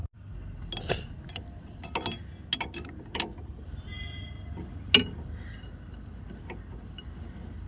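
Steel spanner clinking against the nut, bolt and frame of a tractor rotavator: about nine sharp metal clicks over several seconds, the loudest about four and a half seconds in. A makeshift replacement is being fitted for a broken nut on the rotavator's pulley.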